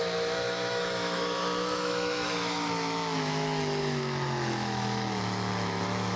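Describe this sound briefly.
Two-wheel-drive pulling truck's engine running at high revs under heavy load as it drags a weight-transfer sled down the track, with tyres digging in the dirt. The engine pitch holds for most of the pull.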